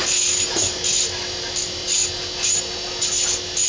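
Fishing reel being cranked in short, uneven spurts, a rasping whir about once or twice a second, as a hooked fish is reeled in.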